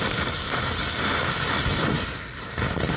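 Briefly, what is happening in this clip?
Novelty dinosaur spark fountain firework hissing steadily as it sprays sparks.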